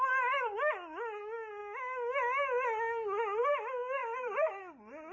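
Dog howling and whining in one long, unbroken stream, its pitch wobbling up and down throughout and dipping lower about four and a half seconds in.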